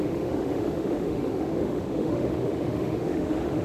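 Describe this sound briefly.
Steady, unbroken roar of surf breaking on a sandy beach.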